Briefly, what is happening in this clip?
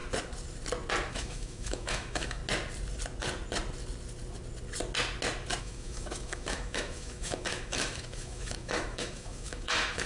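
Tarot deck being shuffled by hand.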